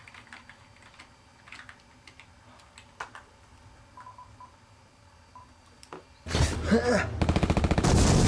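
A few short phone keypad beeps as a number is dialed. About two-thirds in, a loud, harsh burst of noise with a fast, even rattle takes over.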